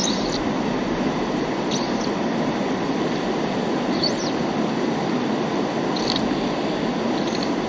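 River current rushing steadily over a rocky bed. Over it, a bird gives a short high call, rising and falling, about every two seconds, five times.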